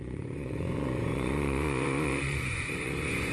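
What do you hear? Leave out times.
Triumph Bonneville's parallel-twin engine idling while stopped.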